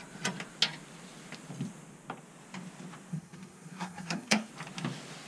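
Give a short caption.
Hands and a screwdriver working on a steel PC case to take out a GTX 750 graphics card: irregular clicks, taps and small metal knocks as the bracket screw comes out and the card is handled.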